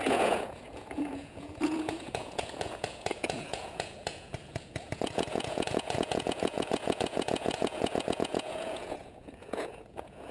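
Paintball marker firing a rapid string of shots, about nine a second for some three seconds, after a few slower scattered shots.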